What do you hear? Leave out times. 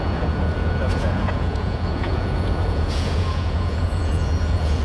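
EMD SD40-2 diesel-electric locomotive's 16-cylinder two-stroke engine running with a steady low drone as it pulls a cut of boxcars slowly through the yard. Thin wheel squeal and a couple of sharp clanks from the cars and track ride over it.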